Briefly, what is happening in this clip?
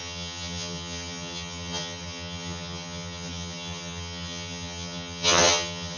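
Kitchen handling sounds while tomato slices are laid on vegetables in a clay tagine.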